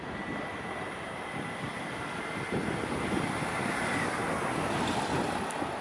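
Steady city street traffic noise with wind buffeting the microphone, and a faint high steady whine through the first four seconds.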